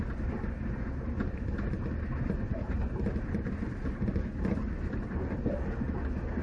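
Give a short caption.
Yamaman Yukarigaoka Line rubber-tyred people-mover car running along its concrete guideway, heard from inside the cab: a steady low rumble and tyre noise.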